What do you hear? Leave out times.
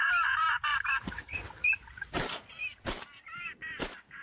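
A flock of ducks calling continuously in rapid, overlapping calls.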